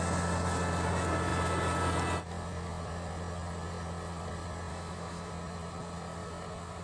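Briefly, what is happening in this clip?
Kubota Harvesking DC-68G combine harvester's diesel engine running steadily as the tracked machine drives.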